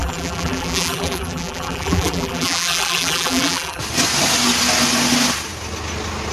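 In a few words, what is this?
power tool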